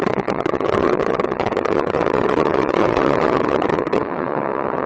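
Aerial fireworks crackling: a dense shower of rapid small pops from crackling stars over a loud, rushing noise, the pops dying out about three and a half seconds in as the sound fades.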